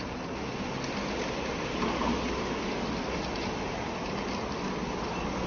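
Steady background hum of road traffic with a low rumble, and no single loud event.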